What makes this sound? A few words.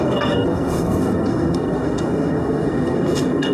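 axle sleeve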